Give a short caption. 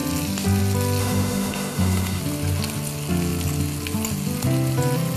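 Ground-pork meatballs frying in butter and a little oil in a skillet, a steady sizzle.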